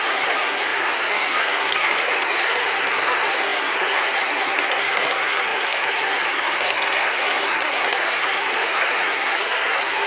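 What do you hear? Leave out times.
A river flowing steadily, an even rushing sound with faint light ticks scattered through it.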